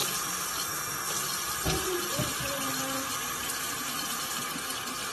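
Tap water running faintly and steadily into a stainless-steel sink, with a soft knock about two seconds in.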